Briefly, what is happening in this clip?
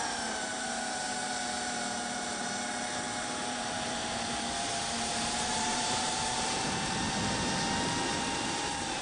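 ZMR 250 mini quadcopter's brushless motors and propellers whining, heard from its onboard camera.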